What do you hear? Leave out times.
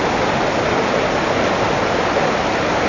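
Fast mountain creek rushing over rocks: a steady, even water noise with no breaks.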